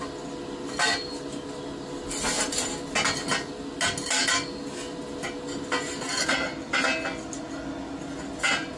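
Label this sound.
arc welder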